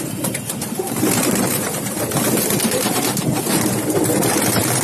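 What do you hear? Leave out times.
A flock of domestic pigeons cooing, a steady overlapping murmur of many birds.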